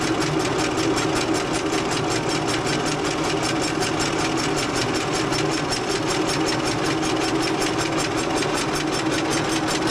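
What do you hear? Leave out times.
Rubber band cutting machine running, its blade chopping rubber tubing into bands in a fast, even rhythm of clacks over a steady motor hum.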